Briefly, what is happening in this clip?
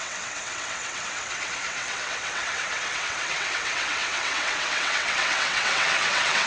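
Steam locomotive approaching unseen.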